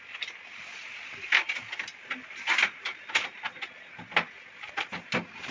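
Scattered clicks and light knocks of hands working the plastic fittings and tubing of an RO water purifier's pre-filter housing, over a steady hiss.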